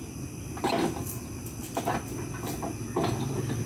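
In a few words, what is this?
engine bay parts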